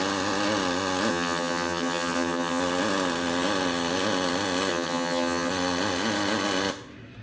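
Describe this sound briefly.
Pulsed MIG welding arc on 5052 aluminum plate, from a Miller XMT304 with an Optima pulse box feeding 0.047 in 5356 wire.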